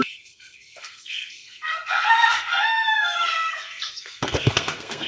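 A rooster crowing once, a drawn-out call of about a second and a half that falls away at the end. Near the end comes a short burst of wing flapping.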